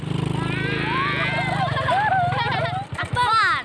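A small motorcycle engine on a becak motor (motorcycle with sidecar cart) runs under way. About three seconds in it drops to a slower, even idle as the vehicle stops. Children's voices call out over it.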